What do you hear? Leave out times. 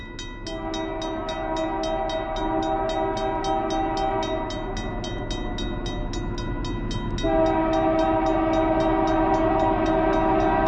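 Freight locomotive's multi-chime air horn sounding the grade-crossing signal: two long blasts, a short one and a final long one that sags slightly in pitch as it passes. After the horn stops, the rumble of the locomotives and double-stack intermodal cars rolling by grows louder.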